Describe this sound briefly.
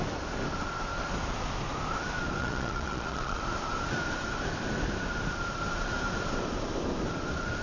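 Motorcycle riding noise: wind rushing over the helmet microphone with the visor open, mixed with the running engine and tyres. A steady high whistle runs over it and drops out briefly a couple of times.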